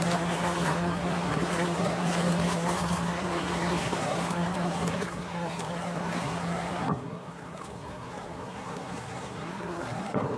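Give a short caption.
A steady low engine hum over wind and water noise.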